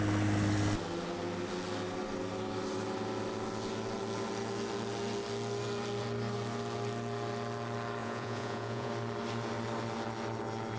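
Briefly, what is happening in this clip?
Microlight aircraft propeller engine running steadily.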